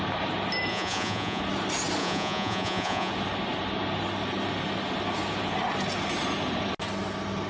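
A steady machine hum with a hiss over it, and three short sharp knocks and rustles as baling twine is threaded around a compressed cardboard bale in a small vertical baler.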